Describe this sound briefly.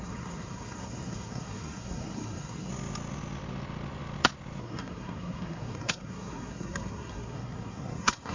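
Portable generator engine running steadily with a low hum, with a few scattered sharp knocks and clicks from work on a wooden frame.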